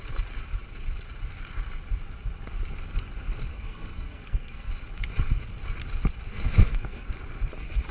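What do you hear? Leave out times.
Mountain bike riding down a rocky gravel trail.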